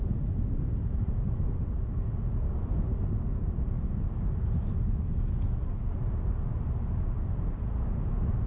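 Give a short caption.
Steady rush of wind and road noise on a bicycle-mounted camera riding along a street.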